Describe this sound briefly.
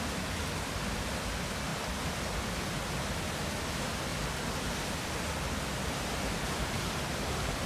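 Fast, muddy water rushing in a concrete canal and churning into a culvert mouth: a loud, steady, unbroken rush of turbulent water.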